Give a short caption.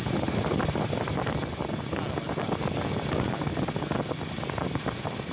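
Honda Tiger's single-cylinder four-stroke engine running as the motorcycle is ridden along, with wind buffeting the microphone.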